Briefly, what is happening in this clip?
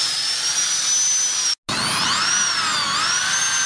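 Angle grinder with a sanding disc running against a wooden block, its high motor whine dipping and recovering in pitch as it is pressed into the wood.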